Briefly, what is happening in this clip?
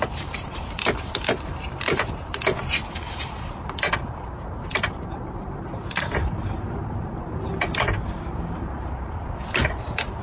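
Ratchet and socket working the wheel-bearing bolts on a Volvo S60's front steering knuckle: irregular metal clicks and clinks, sometimes in quick clusters, over a low rumble.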